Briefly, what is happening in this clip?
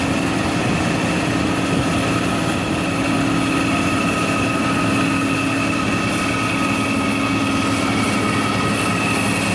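John Deere 9560 STS combine's six-cylinder turbo diesel engine running steadily, with a steady whine above the engine note.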